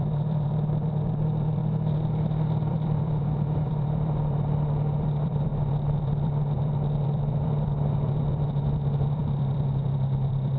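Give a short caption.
Motorcycle engine running on the road, its note falling steadily as the bike slows from about 65 to 45 mph.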